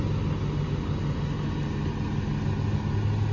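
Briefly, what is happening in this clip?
Mack MRU garbage truck with a McNeilus rear-loader body, its diesel engine running steadily and picking up in revs now and then.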